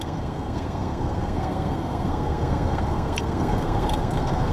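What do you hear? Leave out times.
Steady road and engine noise inside a moving car's cabin, slowly growing louder, with a few small clicks scattered through it.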